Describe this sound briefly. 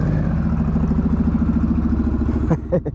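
Aprilia Tuono V4 1100 Factory's V4 engine running loud.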